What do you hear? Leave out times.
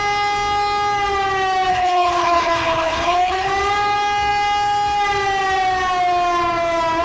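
A loud siren wailing.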